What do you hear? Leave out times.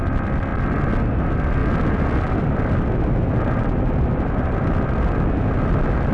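Yamaha R15 V4 motorcycle riding at steady speed: its 155 cc single-cylinder engine running under a dense, steady rush of wind noise on the helmet microphone.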